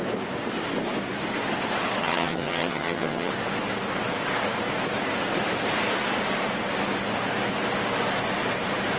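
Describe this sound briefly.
Steady rush of wind and sea water heard from a moving ferry's deck, with wind buffeting the microphone. A faint steady hum from the ferry's engines runs underneath.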